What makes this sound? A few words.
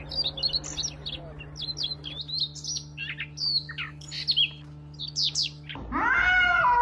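cat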